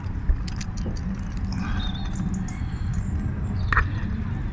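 Outdoor ambience: a steady low rumble with a few sharp clicks and faint bird chirps.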